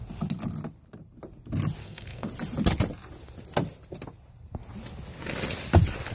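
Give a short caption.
Irregular footsteps and handling noises, knocks and rattles with keys jangling and a pickup truck's door being opened.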